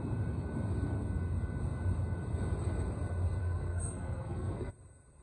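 Union Pacific intermodal train's stack cars rolling past over the crossing, a loud steady rumble of wheels on rail that drops away suddenly about five seconds in.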